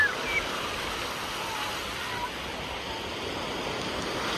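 Ocean surf breaking and washing over the shallows in a steady rush.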